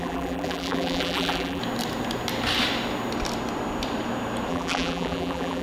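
Steady low hum and hiss of background noise, broken by a sharp click a little over half a second in, a short hissy rustle about two and a half seconds in and another click about four and a half seconds in.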